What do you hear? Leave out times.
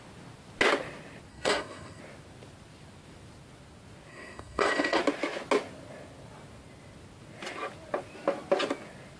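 Sharp clicks and clatter from a portable CD player being handled.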